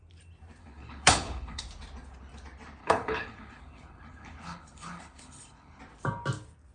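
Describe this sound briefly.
Chopping lamb with a cleaver and knife on a wooden stump block: about fifteen sharp, irregularly spaced blows, with softer cutting sounds between them.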